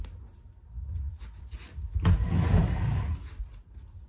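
Black Shiba Inu giving a short, breathy growl about two seconds in, lasting a little over a second.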